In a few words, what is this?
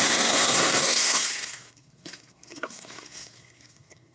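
chainsaw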